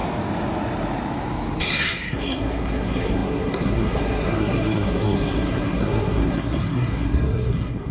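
Road traffic passing close by: buses and a heavy cargo truck go by with a loud, low rumble of engines and tyres, followed by motorbikes as the rumble fades near the end. A brief high-pitched tone sounds about one and a half seconds in.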